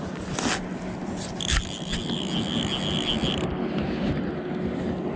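Fly reel's ratcheting drag clicking while a hooked salmon is played on the line, with a steady high tone for about two seconds midway.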